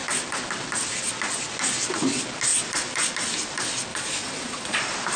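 Chalk writing on a blackboard: faint, irregular taps and short scrapes of the chalk stick as the letters go down, several a second, thinning out near the end.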